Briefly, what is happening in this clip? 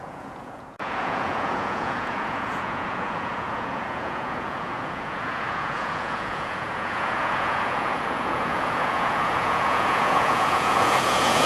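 JR Kyushu 787 series electric limited express train passing close by at speed.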